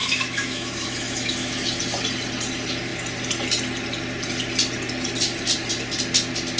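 Water pouring from a plastic gallon jug into a glass jar: a steady stream with scattered small splashes as the jar fills.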